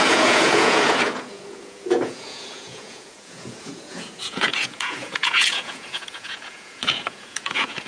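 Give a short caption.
Handling noise from the camera being picked up and moved.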